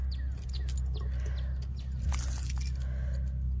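Galvanized steel chain links and a metal carabiner clinking and jangling as they are handled, with a louder burst of jangling a little past halfway.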